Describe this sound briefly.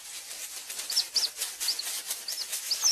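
Birds chirping: many short, high-pitched chirps in quick runs, with faint clicks and scratches among them.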